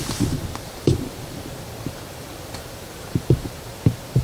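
A sharp knock about a second in, then a few softer thumps and clicks near the end: handling noise as the camera is moved.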